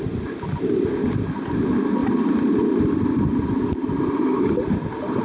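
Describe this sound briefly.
Muffled underwater noise heard through a camera's underwater housing: an uneven, low rushing and gurgling of water moving past the camera.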